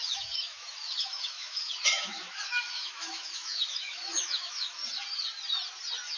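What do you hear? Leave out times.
Many small birds chirping and twittering in a dense, continuous chorus of quick high notes, with a few sharp clicks.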